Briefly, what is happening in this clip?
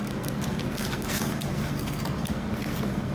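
Cardboard box and plastic bag rustling and crinkling as a squeeze slushy cup is unpacked by hand, with irregular sharp crackles.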